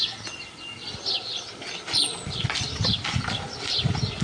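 Small birds chirping repeatedly in short calls, with irregular low thuds and rustling that start about halfway through and grow louder.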